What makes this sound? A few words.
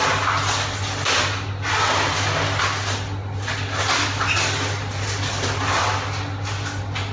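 handling noise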